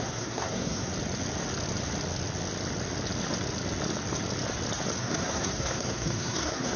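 Magic Chef electric multi-cooker coming up to pressure: a faint, steady hiss of steam escaping around the float-valve pin, with light bubbling and scattered small crackles. The pin has not yet popped up, so the cooker has not yet reached cooking pressure.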